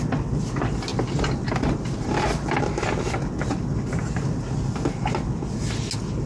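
Plastic clicks and knocks from a Laurastar steam generator's housing and braided hose being turned and set down on a workbench, with a sharp click about six seconds in, over a steady low hum.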